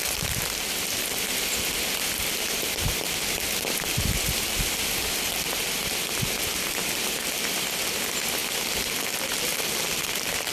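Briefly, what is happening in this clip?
Rain falling on a surface, a steady hiss dotted with individual drops ticking.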